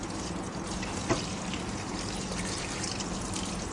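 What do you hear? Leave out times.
Kitchen tap running steadily onto Malabar spinach (alugbati) leaves in a metal colander as hands rinse them.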